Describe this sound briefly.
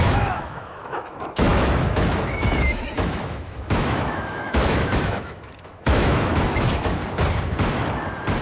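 Western movie gunfight soundtrack.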